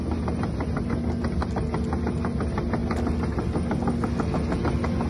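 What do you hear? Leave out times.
Diesel engine idling sound: a steady low rumble with a fast, even clatter. It is the simulated engine sound of an electric RC excavator.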